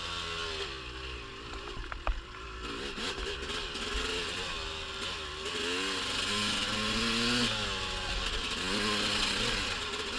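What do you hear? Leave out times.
1997 Honda CR250's single-cylinder two-stroke engine revving up and down while the dirt bike is ridden along a rough trail.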